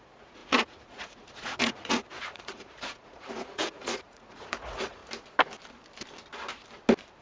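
Masking tape being pulled off its roll in a series of short rasps and pressed down by hand, with two sharp clicks near the end.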